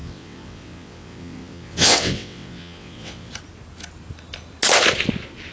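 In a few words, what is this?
rifle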